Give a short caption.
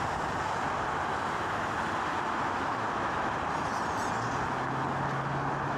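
Large jet airliner taking off.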